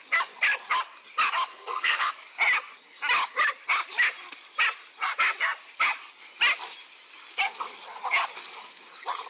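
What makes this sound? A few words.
dog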